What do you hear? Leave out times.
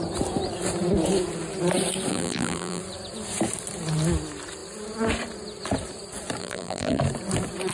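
Bumblebees buzzing in a steady, slightly wavering hum, with scattered knocks and rustles of hands working soil and grass.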